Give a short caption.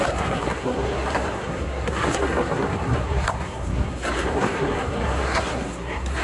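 Dragon boat paddle strokes in a swimming pool.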